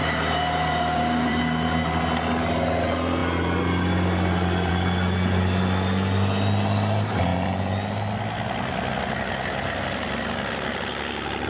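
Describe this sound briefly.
British Army CVR(T) tracked armoured vehicles, such as the Scimitar, driving past with their engines running.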